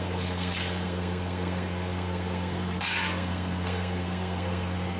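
Steady low hum in the background, with two brief knocks or clatters, one just under a second in and one about three seconds in.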